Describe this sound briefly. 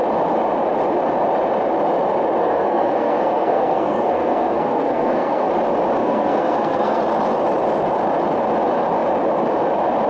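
Passenger coaches of an express train running through a station at speed without stopping: a steady, loud rush of wheels on rail.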